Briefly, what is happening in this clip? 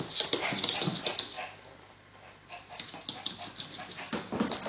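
A small dog's claws ticking and scrabbling on a wooden floor as it moves about, in quick irregular clicks.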